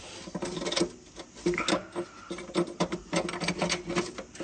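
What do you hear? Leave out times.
Hands and a screwdriver working at a car battery's hold-down clamp in its metal floor tray: irregular clicks, knocks and scraping of plastic and metal.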